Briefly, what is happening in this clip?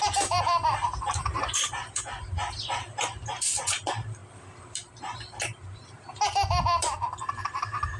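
Close-miked mouth sounds of someone eating fish by hand: sharp smacks and sucking clicks.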